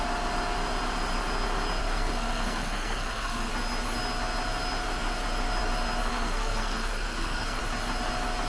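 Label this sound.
floor washer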